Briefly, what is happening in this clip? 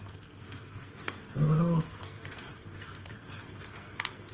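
Czechoslovakian wolfdog puppies eating from a bowl: a steady patter of small smacking and clicking eating sounds.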